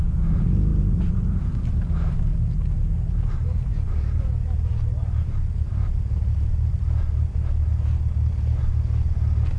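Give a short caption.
Car engine running steadily, a continuous low rumble.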